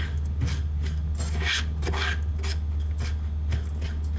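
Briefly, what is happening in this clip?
Silicone spatula stirring and scraping dry graham cracker crumbs around a nonstick frying pan, as the crumbs toast with butter: faint, irregular scratching and small ticks. Under it runs a steady low hum.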